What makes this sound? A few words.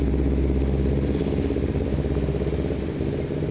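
motorcycle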